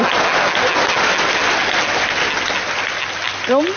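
Audience applause, a steady patter of many hands clapping that gradually dies away, until a woman starts speaking again near the end.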